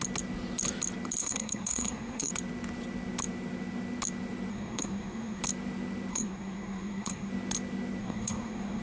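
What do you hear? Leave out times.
CNC handwheel incremental rotary encoder clicking through its detents as it is turned by hand.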